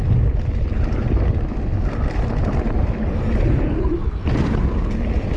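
Mountain bike rolling fast along a dirt trail, with wind buffeting the microphone and the rumble and rattle of tyres and bike over the rough ground. A sharp knock about three-quarters of the way in, as the bike rides over wooden plank features.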